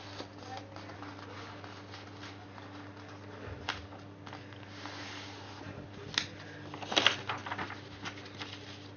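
A sheet of paper being handled and folded by hand: soft rustling and crinkling, with a few sharp crackles a little past the middle as the folds are pressed flat.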